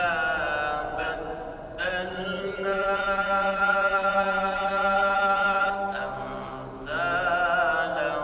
Sultanahmed Camii, Istanbul - Quran recitation
Istanbul, Turkey, 5 September 2010